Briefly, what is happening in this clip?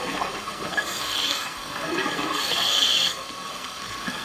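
A diver breathing underwater.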